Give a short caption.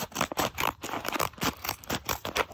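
Scissors cutting along the top of a paper bag.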